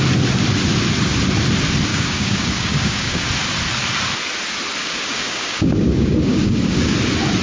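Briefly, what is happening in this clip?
Thunder rumbling over steady rain.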